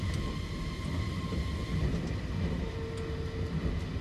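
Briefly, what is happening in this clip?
Osaka Monorail 2000 series straddle-beam monorail car running along the guideway, a steady rumble from its rubber-tyred running gear.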